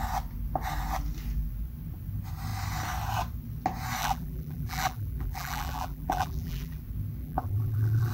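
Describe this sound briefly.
Chalk pencil scratching on a chalkboard in many short, irregular strokes, tracing over written letters.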